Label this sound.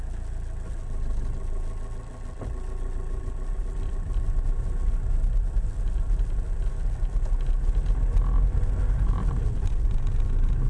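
car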